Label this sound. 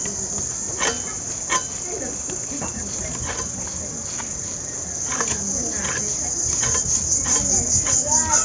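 insects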